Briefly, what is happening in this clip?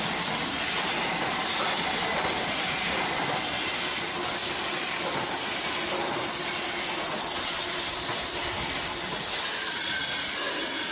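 Carbonated soft-drink bottling line running: a loud, steady hiss with light clicking and clatter from the rotary filler, capper and PET bottles on the conveyor.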